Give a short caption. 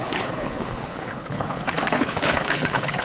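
Skateboard wheels rolling over stone paving slabs.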